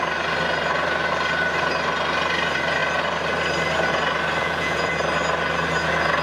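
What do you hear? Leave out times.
Truck-mounted borewell drilling rig at work: its engine and air compressor running steadily while compressed air blasts water and rock cuttings up out of the bore around the drill pipe.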